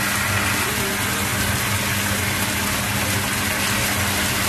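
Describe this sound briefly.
Garlic, onions and chopped tomatoes sizzling in hot oil in a nonstick frying pan.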